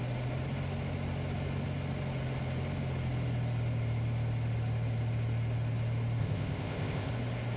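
Car engine and tyre noise heard from inside the cabin while driving at highway speed on a wet road: a steady low hum under an even rushing noise.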